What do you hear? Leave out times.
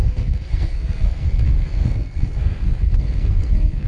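Wind buffeting the microphone over the rumble of a mountain bike riding a trail.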